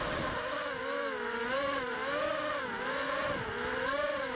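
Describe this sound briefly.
Electric motors and propellers of a small FPV quadcopter whining, heard through its on-board camera.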